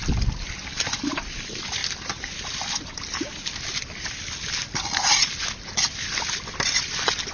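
Muddy pond water sloshing and splattering, with wet squelches and many small splashes as hands and a bowl scoop among wriggling catfish. The loudest splash comes about five seconds in.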